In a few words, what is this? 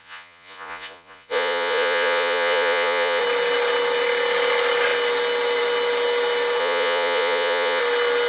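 drill press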